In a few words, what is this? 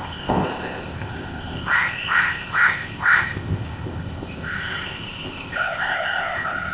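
rooster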